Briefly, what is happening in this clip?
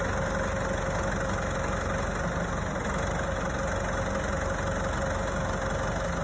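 New Holland tractor's diesel engine running steadily while its hydraulic boom mower arm is swung and raised.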